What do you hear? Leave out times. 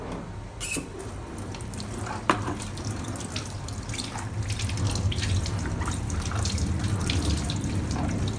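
Kitchen tap running into a stainless steel sink as eggplants are rinsed under it, with several sharp knocks of the vegetables and utensils against the sink.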